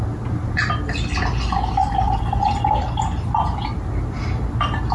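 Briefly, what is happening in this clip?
White wine pouring from a glass bottle into a stemmed wine glass.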